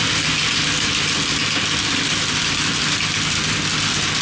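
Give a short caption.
N-scale model trains running through a staging yard and helix.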